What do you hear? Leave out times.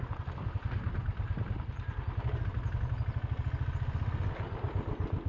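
Royal Enfield 350 single-cylinder motorcycle engine running at low speed on a rough dirt track, a steady low pulsing beat with road and wind noise heard from the rider's seat.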